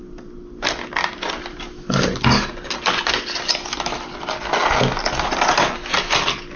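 Knife cutting the tape on a small taped lure box and the packaging being worked open: irregular clicks, scrapes and crinkling of handled packaging.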